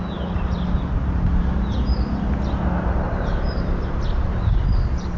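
Small songbirds chirping in short high calls, scattered throughout, over a low steady rumble of wind on the microphone.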